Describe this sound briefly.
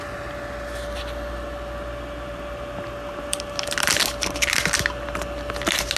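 A plastic bottle of Slime tire sealant being squeezed to force sealant through its hose into a scooter tire's valve.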